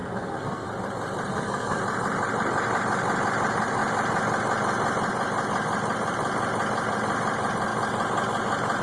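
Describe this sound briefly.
An engine running steadily with a fast, even pulse.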